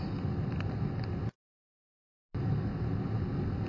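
Steady low rumbling background noise, broken by about a second of dead silence in the middle where the audio drops out.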